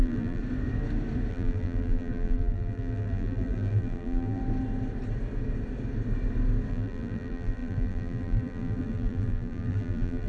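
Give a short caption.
2013 Scion FR-S's 2.0-litre flat-four engine running hard on a race track, heard from inside the cabin under heavy road and wind noise. Its pitch rises and falls several times with throttle and gear changes.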